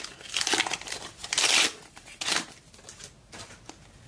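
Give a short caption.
Trading-card pack wrapper crinkling and tearing as a pack is handled and opened, in several short bursts.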